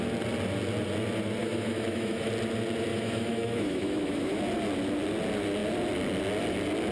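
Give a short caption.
A pack of 250-class four-stroke motocross bikes racing at full throttle, heard from a camera mounted on one bike, its own engine loud and close.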